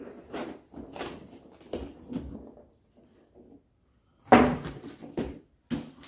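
Rummaging: short rustles and knocks of things being moved about while searching for packing material. After a brief pause comes one loud knock about four and a half seconds in, then a few smaller clunks.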